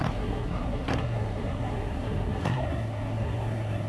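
2021 Harley-Davidson Breakout's Milwaukee-Eight 114 V-twin running under way through aftermarket pipes and intake, a steady deep note. Three sharp clicks cut through it in the first three seconds.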